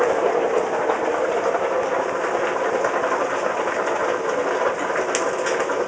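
A steady mechanical running noise with a faint, even rattle, unchanging in level.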